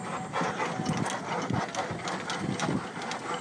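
Golf buggy being driven over a grass fairway: a steady running noise with irregular clicks, rattles and a few low thumps as it rides over the bumps.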